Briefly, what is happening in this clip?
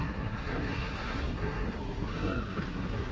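Motorcycle riding at speed: engine noise over a steady rush of wind.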